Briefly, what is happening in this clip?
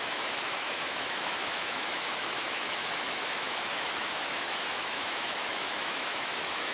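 A waterfall's steady rush of falling water, even in level, more hiss than low rumble.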